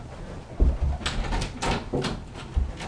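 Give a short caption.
Scattered soft knocks, thuds and rustling of people moving about a room.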